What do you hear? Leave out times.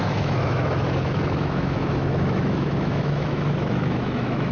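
Boeing 737 twin jet engines at takeoff power: a steady roar with a low hum and a thin high whine, easing slightly as the jet climbs away.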